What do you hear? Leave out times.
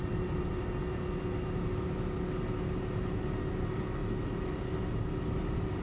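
Helicopter turbine engine spooling up after start, heard inside the cabin.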